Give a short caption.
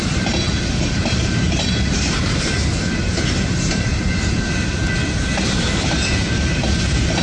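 A CSX freight train of tank cars rolling past: a steady low rumble of wheels on rail with scattered clicks over rail joints.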